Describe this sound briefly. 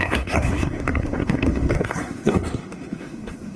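Handling noise from a phone camera being picked up and positioned.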